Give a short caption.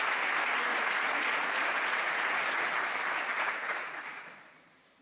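Audience applauding.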